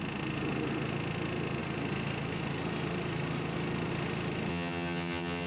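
Diesel engine and drivetrain of an open-top double-decker bus running steadily, heard from the back of the lower deck: a low drone with a faint high whine.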